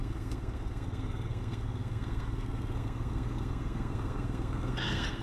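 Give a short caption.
Royal Enfield Scram 411's 411 cc air-cooled single-cylinder engine running at a steady, even pace while the bike rides along a gravel road, with a constant rumble of tyres on gravel.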